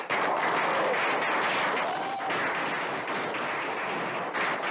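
Audience applauding, starting at once and slowly dying away towards the end.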